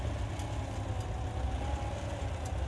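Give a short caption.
Farmall Super A tractor's four-cylinder engine running steadily under load as it pulls a cultivator through a corn row, heard close up from the seat.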